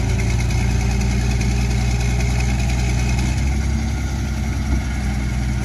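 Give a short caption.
Mack MR garbage truck engine idling steadily while the McNeilus rear loader's hydraulic packer cycles.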